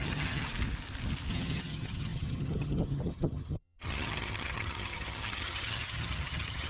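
Wind buffeting a camera microphone while cycling: a heavy, uneven rushing rumble. It cuts out for an instant just past halfway, then goes on as a steadier rush.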